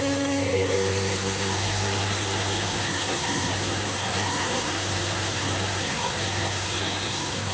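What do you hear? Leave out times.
Case 900 tractor engine under steady load pulling a weight-transfer sled, a constant low drone that holds an even pitch.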